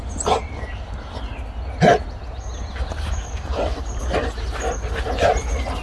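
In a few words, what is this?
dog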